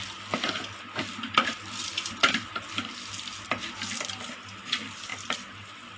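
A hand squishing and mixing a wet onion and gram-flour pakora mixture in a metal bowl: irregular wet squelches with soft knocks against the bowl.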